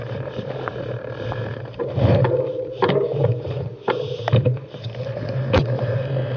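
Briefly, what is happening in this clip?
Mountain bike with plus-size tyres rolling over a rocky dirt trail: steady tyre and ride noise.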